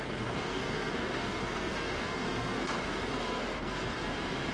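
Steady, even rushing noise with a faint low hum and a thin high tone running under it, and one brief tick about three seconds in.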